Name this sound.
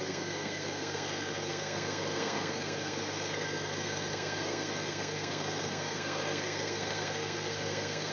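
motorcycle engine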